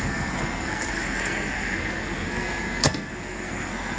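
Steady drone of the parked specialty vehicle running, with a single sharp click about three seconds in.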